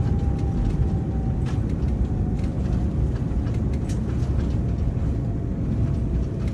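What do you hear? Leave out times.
Airbus A330 cabin noise while rolling on the ground after landing.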